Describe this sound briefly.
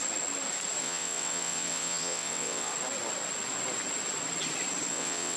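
Insects droning in one steady high-pitched tone, with a few faint short chirps over it.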